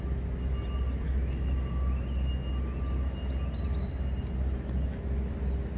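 Outdoor ambience: a steady low rumble, with faint, short bird calls repeating about every half second above it.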